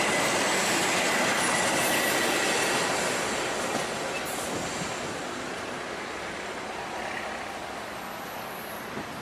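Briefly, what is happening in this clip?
Stainless-steel passenger coaches of the Argo Dwipangga express rolling past close by: a steady loud rumble of wheels on rail, with clicks at the rail joints and a faint high wheel squeal.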